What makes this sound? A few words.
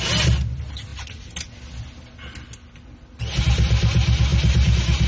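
cordless drill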